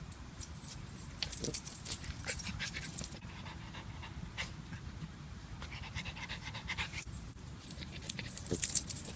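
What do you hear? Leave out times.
Small Bolonka Zwetna dog panting, with bursts of crackly rustling from feet moving through forest-floor litter.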